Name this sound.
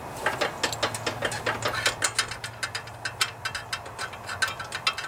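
ratchet wrench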